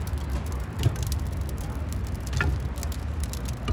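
Wood fire of split planks crackling in a firebox over a steady low rumble, with three knocks as planks are pushed into the flames.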